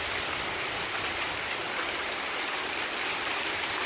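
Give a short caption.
Pea-sized hail pelting down steadily, a dense hiss of countless small pellets striking the ground and the roof.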